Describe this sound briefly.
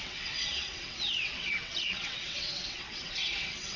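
Common mynas chirping: many short, high, falling calls in quick runs.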